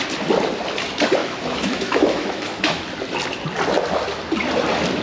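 Kayak paddle strokes through calm water, with irregular splashes and water dripping off the paddle blades.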